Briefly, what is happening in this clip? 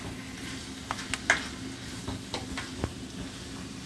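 Chopped peppers, onion and tomato sautéing in coconut oil in a frying pan, stirred with a spoon: a soft sizzle under scattered taps and scrapes of the spoon against the pan.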